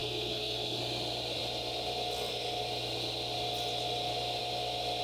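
Radial arm saw running steadily at full speed, its motor humming and the blade spinning, ready for a shallow test dado cut in scrap wood.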